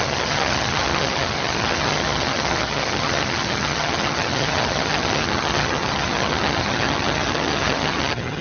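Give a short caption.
Floodwater rushing through a swollen river and torrent.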